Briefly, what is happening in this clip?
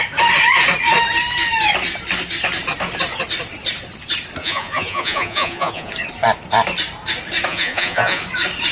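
Farmyard poultry calling: rapid short clucks go on throughout.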